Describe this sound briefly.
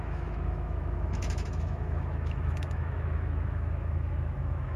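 Low, steady rumble of BNSF SD70MAC diesel locomotive engines, growing slightly louder.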